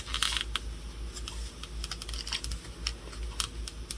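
Paper and card pages of a handmade junk journal being handled and turned: a string of small taps, clicks and light paper rustles.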